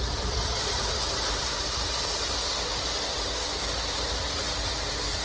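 Pet grooming blow dryer running: a steady rush of blown air with a faint, even motor hum under it.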